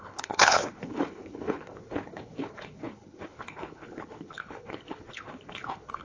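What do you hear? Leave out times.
Close-up mouth sounds of a person chewing crisp dahi puri (golgappa shells filled with yogurt): steady crunching and chewing.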